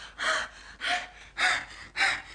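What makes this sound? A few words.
breathing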